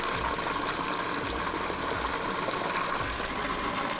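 A 12-volt bilge pump running and pushing water out of its hose into a cooler livewell: a steady rush of splashing water.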